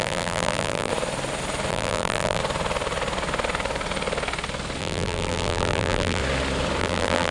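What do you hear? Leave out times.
Helicopter running steadily and loud, with the rapid, even beat of its rotor blades.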